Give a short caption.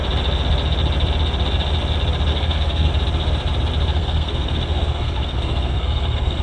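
New Holland L85 tractor's diesel engine running steadily under load while driving a PTO-powered two-stage snowblower, with the rush of wet snow being blown out of the chute. It grows slightly fainter as the tractor moves away.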